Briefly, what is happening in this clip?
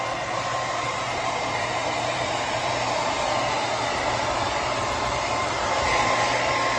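Blow dryer running steadily on a dog's thick coat, a constant rush of air with a thin steady whine.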